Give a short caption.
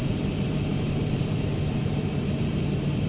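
Hydraulic excavator's diesel engine running steadily with a low, even hum, heard from the operator's cab.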